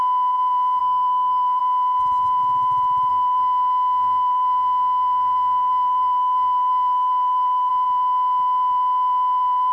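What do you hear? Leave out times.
Steady line-up test tone of the kind recorded with SMPTE color bars at the head of a videotape: one unbroken pitch at an even level.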